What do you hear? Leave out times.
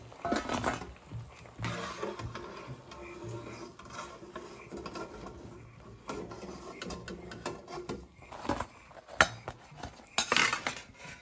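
Steel slotted spoon scraping and clinking against a steel kadai and plate while fried bhajias are lifted out of hot oil and set down, with faint sizzling of the oil.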